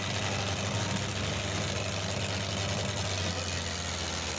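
Diesel tractor engine running steadily and loudly.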